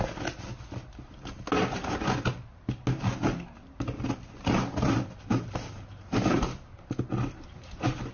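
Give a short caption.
Plastic mailing bag being cut and torn open with a knife and handled.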